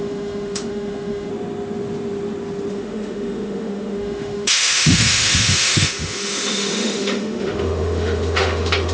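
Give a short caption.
Compressed air hissing through the pneumatic valve and cylinder of a desktop vertical injection molding machine.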